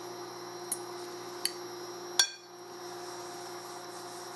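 Metal fork clinking against a glass mixing bowl while stirring flaked salmon and onion: a few light ticks, then one sharper clink about two and a half seconds in that rings briefly. A steady low hum runs underneath.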